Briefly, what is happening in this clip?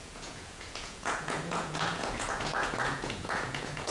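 A small audience clapping.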